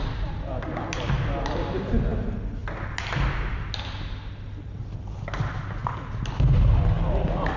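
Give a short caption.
Table tennis ball clicking off bats and the table during a doubles rally: a string of sharp, irregularly spaced clicks, with a couple of low thumps from the players' feet.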